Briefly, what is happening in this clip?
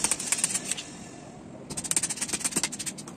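Band saw running and cutting through a log, a steady loud noise with a strong high hiss.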